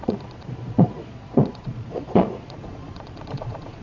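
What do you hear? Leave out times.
A pit bike engine's metal cylinder head knocking against the wooden bench as it is turned over and set down by hand: six separate knocks.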